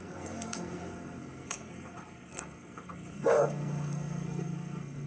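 A dog barks once, loudly, about three and a half seconds in, over a steady low hum. A few faint sharp clicks come before it, most likely from chewing the papaya.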